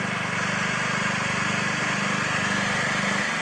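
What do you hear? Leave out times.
Simplicity front-deck riding mower running steadily while it mows, engine and blades together.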